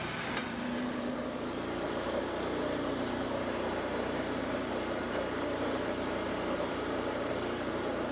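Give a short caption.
Small single-cylinder petrol engine of a motorised rail trolley running as the trolley travels along the track.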